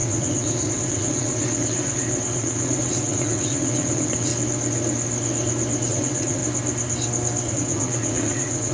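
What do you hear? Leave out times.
Crickets trilling steadily in one high, continuous pulsing note, over a steady low hum.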